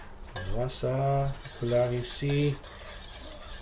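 A metal utensil stirring yeast, sugar and warm water in a stainless steel bowl, scraping against the metal. A man's voice sounds a few wordless notes in the first half, then only the stirring remains, quieter.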